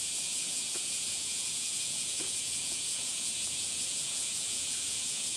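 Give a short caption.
Cicadas singing in a dense, steady, high-pitched summer chorus.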